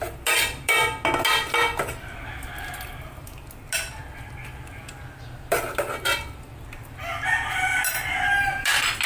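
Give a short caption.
A metal fork clinking and scraping against an aluminium pot and a ceramic bowl as noodles are scooped out, in a dozen or so sharp clinks with gaps between.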